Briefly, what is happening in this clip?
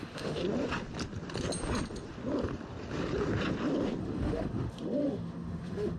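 Tree-climbing rope and hardware in use: repeated sharp clicks and rattles from the carabiners and gear.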